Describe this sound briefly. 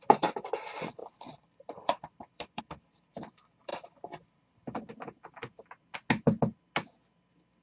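Trading cards and card packs handled on a tabletop: irregular taps, clicks and knocks, with a few short rustles of wrappers and card stacks.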